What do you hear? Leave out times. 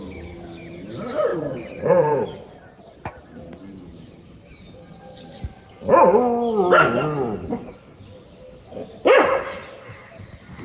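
Two groups of street dogs barking at each other while squaring off in a fight. The barking comes in irregular bouts.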